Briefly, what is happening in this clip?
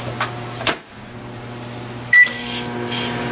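Microwave oven being shut and started.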